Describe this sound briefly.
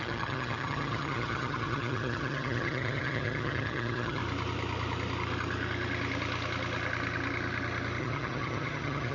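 Massey Ferguson 240 tractor's three-cylinder diesel engine running steadily as the tractor drives across the field, heard close up from the driver's seat.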